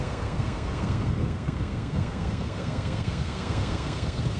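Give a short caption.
Wind buffeting the microphone over waves breaking in the shore surf: a steady, heavy low noise with no distinct events.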